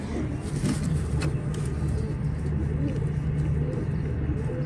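Domestic pigeons cooing: a run of repeated rising-and-falling coos over a steady low hum.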